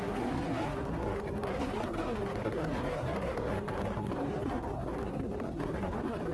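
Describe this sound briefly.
Strong wind blowing across the microphone aboard a small sailing yacht: a loud, steady rushing noise with no engine note in it.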